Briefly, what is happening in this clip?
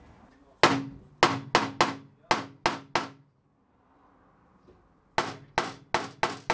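An engine's oil pickup rapped repeatedly against a workbench to shake out the silicone sealant and bearing debris clogging it.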